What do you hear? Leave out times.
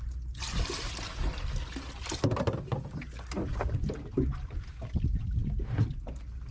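Water sloshing and splashing around a small boat, with scattered knocks and rattles of gear being handled, over a steady low rumble.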